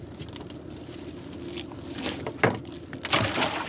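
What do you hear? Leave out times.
A wet gill net being hauled over the side of a wooden boat, water splashing and dripping from the mesh.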